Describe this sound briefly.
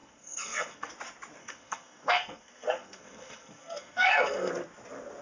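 Saint Bernard puppies, about six weeks old, giving short whines and yips, with light scratching and tapping of paws against a wooden box.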